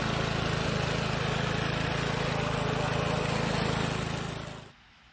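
Small single-cylinder engine of a Toro Sportlawn 25 lawn machine running steadily, then fading away near the end.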